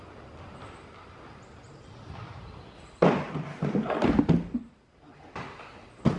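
Aggressive inline skates rolling on a concrete floor, then a sudden hit onto a wooden grind box about three seconds in and a loud scraping grind along its pipe coping for about a second and a half: a Royale grind attempt. The wheels then roll on the concrete again, and there is a sharp thud near the end.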